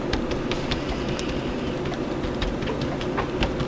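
A gloved hand smearing and working melted white chocolate with crushed Oreo pieces across a lined table, a faint crackly patter of small wet ticks over a steady low hum. The chocolate is kept moving as it cools so that it sets without blooming.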